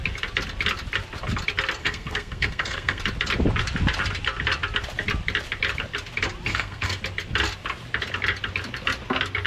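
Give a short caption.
Belt-driven portable concrete mixer running, its drum churning a wet concrete mix with a steady gritty rattle over a low rumble.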